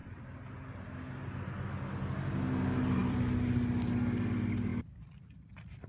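A passing motor vehicle's engine running steadily, growing louder as it approaches, then cutting off suddenly near the end.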